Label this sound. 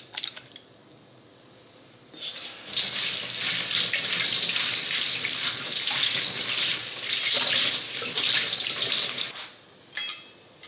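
water tap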